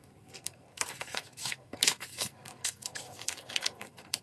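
Plastic-sleeved photocards being slid into a binder's clear plastic 9-pocket page: soft, irregular crinkling and scraping of plastic against plastic in quick short strokes.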